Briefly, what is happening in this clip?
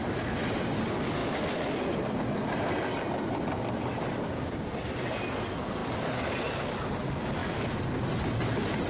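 A train passing close by, its cars rolling steadily over the rails with a clickety-clack of wheels on the track and some wheel squeal.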